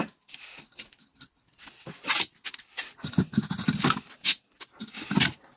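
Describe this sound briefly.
Rope rasping and squeaking over the pulley of a homemade cable pulldown machine in a steady rhythm of strokes, one with each pull.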